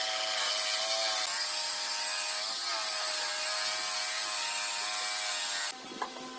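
Corded jigsaw sawing a curved scroll cut through a pine board: a steady motor whine with the blade's rapid chatter, wavering slightly as it is steered along the curve. The sound drops abruptly near the end, with a few knocks after.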